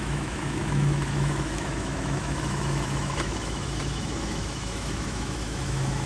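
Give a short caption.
Two robot vacuum cleaners, an iRobot Roomba and a Lubluelu, running together: a steady motor hum and whir from their fans and brushes.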